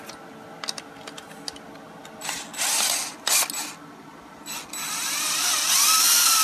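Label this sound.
power drill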